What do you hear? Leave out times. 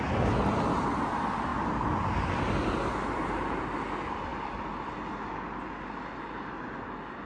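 Cars passing on the road.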